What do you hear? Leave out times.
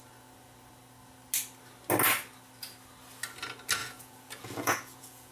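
Scattered sharp metallic clicks and clinks of small hand tools and wire being handled inside a vintage radio's steel chassis.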